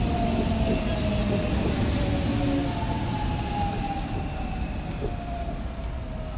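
Korail Class 311000 electric multiple unit pulling into a station platform: a steady rumble of wheels on track under a motor whine that falls slowly in pitch as the train brakes, growing gradually quieter.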